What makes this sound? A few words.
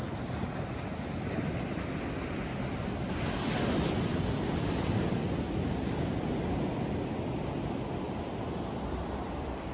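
ocean waves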